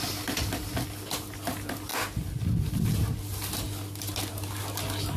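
Crinkling and clicking of a plastic packet of bondon bait being handled and emptied into the mix, with one sharper click about two seconds in.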